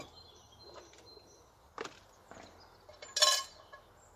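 Food containers, a jar and a flask being handled on a wooden bench: a few light knocks and clinks, and one louder, short rustling scrape about three seconds in.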